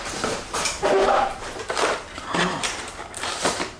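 Cardboard packaging being handled and opened: scattered rustles and light knocks of small boxes and flaps. A short voiced exclamation about a second in is the loudest sound.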